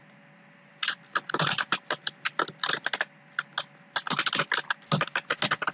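Typing on a computer keyboard: a fast run of key clicks that starts about a second in, with a few short pauses between bursts.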